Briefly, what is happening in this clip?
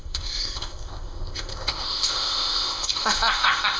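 Small brushed electric motor from a 1960s palm massager running while fine wire is force-fed into it and chewed up in its fan.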